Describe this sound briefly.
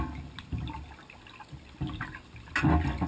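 Muffled splashing and gurgling of pool water heard through a camera held underwater while a swimmer moves overhead, with three louder surges of sloshing.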